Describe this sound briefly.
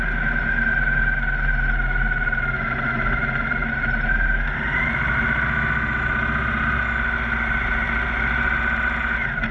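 A Victory Cross Country's V-twin engine running at low speed as the motorcycle rolls slowly through a parking lot, with a steady high whine over the rumble that wavers in pitch.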